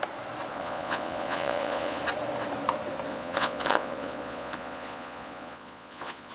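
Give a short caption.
Torx screwdriver turning out small T20 screws from a chainsaw's handle bracket: faint scraping and rubbing, with a few light metallic clicks.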